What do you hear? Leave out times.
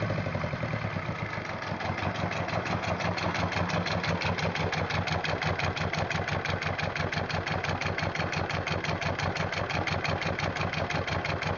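Isuzu 2AB1 two-cylinder marine diesel running on a test stand. It is held at raised revs.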